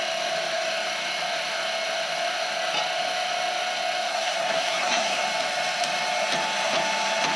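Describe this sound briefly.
DeWalt DCS374 20V brushless deep-cut portable bandsaw running steadily, its variable-speed trigger held on by a clamp, as a workpiece is fed into the blade.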